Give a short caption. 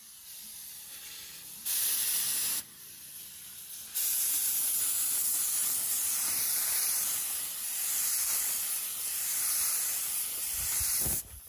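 Compressed-air paint spray gun with a gravity-feed cup hissing as paint is sprayed, the trigger pulled and released in about five bursts: two short ones.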